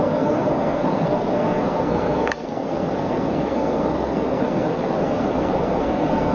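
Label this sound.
diesel locomotive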